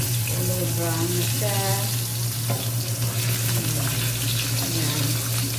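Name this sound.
frying fish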